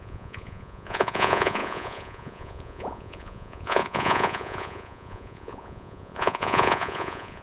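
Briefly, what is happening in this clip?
1949 Kiekhaefer Mercury KE7H two-stroke racing outboard being pull-started over and over.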